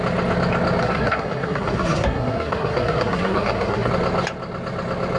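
John Deere 6430 tractor's diesel engine idling steadily close by, with a brief sharp clack about one and a half seconds in.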